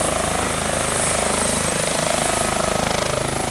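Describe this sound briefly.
Airbus H145 (EC145 T2) twin-turbine rescue helicopter lifting off and hovering: steady rotor noise with a high, constant whine.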